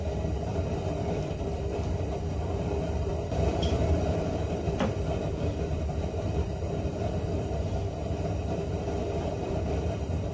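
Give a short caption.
A steady low machine rumble.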